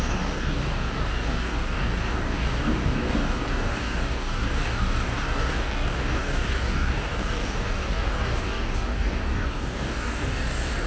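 Steady rumble of road traffic with heavy vehicle engines, unbroken and even in level.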